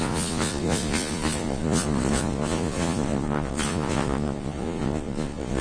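Passenger express train running along the track: a steady rumble of the coach wheels on the rails, with repeated clacks as the wheels cross rail joints.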